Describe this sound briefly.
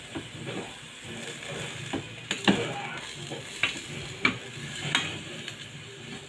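Sliced bitter gourd (ampalaya) sautéing in a metal pan with a steady sizzle.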